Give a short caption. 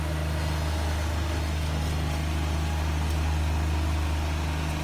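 Bobcat 463 skid-steer loader's diesel engine running, first at a low idle with a few sharp clanks.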